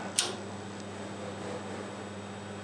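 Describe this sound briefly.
Express Lift relay-logic lift controller.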